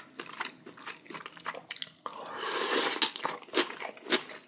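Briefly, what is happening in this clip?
Close-miked chewing and crunching of kimchi with boiled pork: a rapid, irregular run of crisp, wet mouth clicks.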